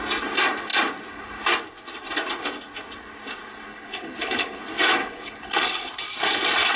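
Sharp knocks and bangs from a refrigerator being rocked on a truck bed and tipped off, crashing onto the pavement and breaking apart. The impacts come one by one, with a burst of several close together about five and a half to six and a half seconds in.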